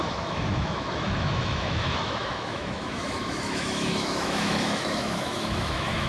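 Steady road noise of a car driving along a road, with other cars passing close by.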